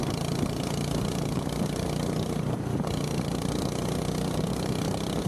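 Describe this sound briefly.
Go-kart's small engine running steadily, its pitch holding nearly level throughout.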